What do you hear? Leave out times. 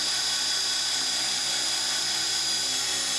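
450-size radio-controlled model helicopter hovering: a steady high-pitched whine from its motor, gears and spinning rotors, its pitch drifting slightly as the throttle and blades adjust.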